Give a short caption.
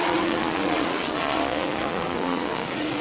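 Several supermodified race cars at racing speed, their engines rising and falling in pitch as they power through the turns and pass by, overlapping with one another.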